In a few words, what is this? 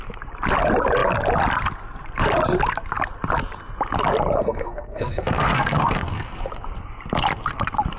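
water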